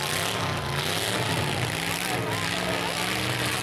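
Demolition derby pickup truck engines running steadily together, a constant low drone under broad noise, with no crash heard.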